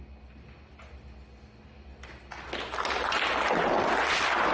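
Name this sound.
snooker balls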